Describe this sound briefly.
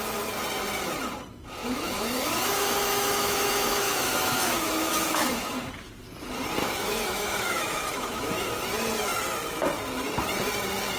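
Electric RC crawler drivetrain (550 35T brushed motor through the transmission in low gear with the differential locked) whining as the wheels spin free in the air.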